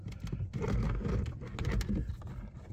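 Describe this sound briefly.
Handling noise while someone rummages for a pointer: scattered clicks, rattles and rustles of small hard objects being picked up and moved.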